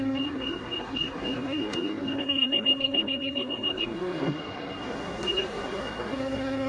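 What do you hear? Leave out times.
A wheeled excavator's diesel engine runs steadily as it digs.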